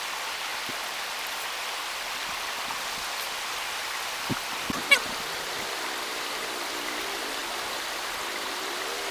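Stream water running over rocks, a steady rush. A short burst of noise comes right at the start, and a brief sharp sound falling in pitch about halfway through.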